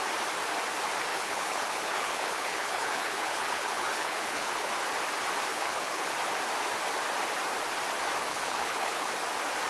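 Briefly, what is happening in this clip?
Waterfall: water pouring and splashing in a steady, unbroken rush.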